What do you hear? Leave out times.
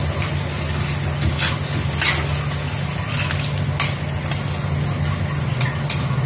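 A slotted metal spatula scraping and knocking against a wok as stir-fried shrimp is scooped out onto a plate.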